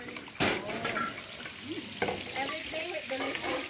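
Spice paste sizzling in hot oil in a frying pan while it is stirred and scraped with a wooden spatula. The sizzle jumps louder about half a second in.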